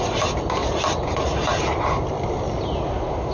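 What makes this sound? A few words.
cooking pot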